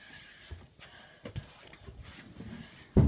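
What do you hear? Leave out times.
Handling noise of a phone being moved about: soft rustling.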